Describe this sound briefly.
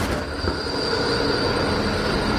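Trams rolling through a busy street intersection.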